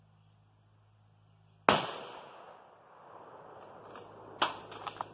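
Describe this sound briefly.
A single high-powered hunting rifle shot.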